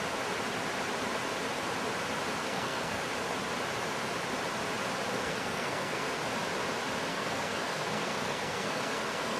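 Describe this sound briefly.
Steady rush of water from the cascades of Erawan Falls, a dense even roar.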